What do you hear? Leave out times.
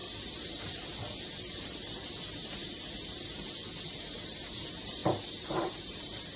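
Steady hiss of steam from a pressure cooker (cocotte) cooking on the stove.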